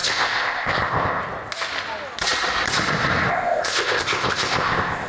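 A line of black-powder muskets firing a ragged, uneven volley: about ten sharp shots at irregular intervals, some in quick succession, each with a short echo.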